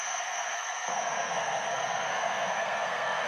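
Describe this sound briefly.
A Shinkansen train running slowly along an underground station platform.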